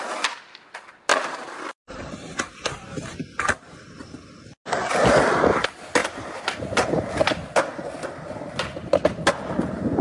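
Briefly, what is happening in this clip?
Skateboard wheels rolling on concrete, with many sharp clacks of boards popping, flipping and landing. The sound changes abruptly a few times.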